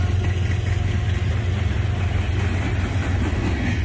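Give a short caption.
Norfolk Southern freight trains rolling past close by, a manifest of boxcars and tank cars and a double-stack intermodal.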